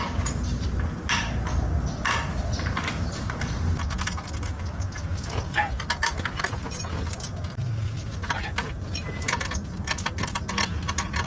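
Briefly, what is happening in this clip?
Small metal clicks and clinks of hand tools working on the front wheel hub of a vintage motocross bike.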